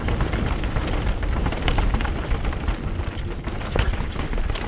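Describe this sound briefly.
Mountain bike descending a dirt and loose-stone singletrack, heard from a camera mounted on the rider: constant wind rumble on the microphone, tyres running over dirt and stones, and frequent rattles and knocks from the bike over the bumps.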